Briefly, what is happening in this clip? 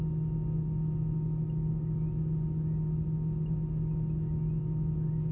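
Steady cabin drone inside an Airbus A319-100 on the ground after landing: a strong low hum with several fixed higher tones that stays unchanged throughout.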